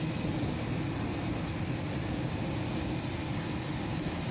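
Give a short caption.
Business jet's turbofan engines running: a loud, steady jet rush with a high whine, easing slightly in level over time.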